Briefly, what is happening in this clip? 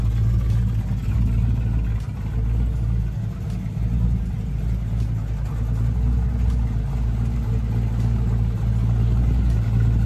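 1967 Mercury Cougar street rod's V8 idling steadily with a deep exhaust note.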